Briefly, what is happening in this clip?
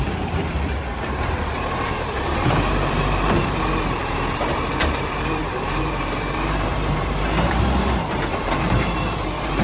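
Side-loading garbage truck's diesel engine running as the truck drives along the street and pulls up at the bins, with a few brief sharp sounds along the way.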